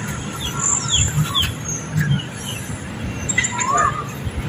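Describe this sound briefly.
Several birds calling.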